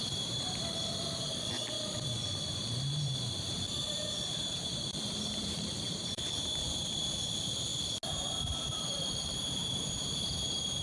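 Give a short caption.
Steady, high-pitched insect chorus that holds several unbroken shrill tones throughout, with soft irregular rustling of tarp fabric and gear being handled underneath.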